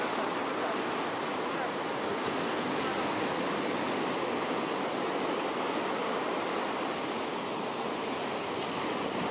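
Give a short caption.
Ocean surf breaking on a beach: a steady rushing wash of waves.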